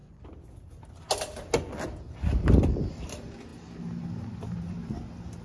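A door's latch or push bar clacks twice, then a heavy thud comes about a second later as the door is passed through. After that a low steady hum sets in.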